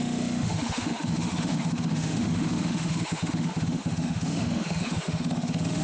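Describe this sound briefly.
Honda Supra Fit 110cc air-cooled four-stroke single-cylinder motorcycle engine running steadily in a go-kart frame, turning the bare rear axle.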